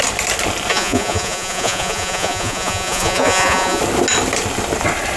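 Thick masala gravy frying softly in butter in a kadai, a low, steady sizzle, with a few faint clicks and a clink around the middle.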